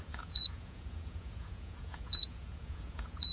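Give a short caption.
Innova 3030 OBD2 code reader giving three short, high keypress beeps, irregularly spaced, each just after a faint button click, as its buttons are pressed to scroll the screen.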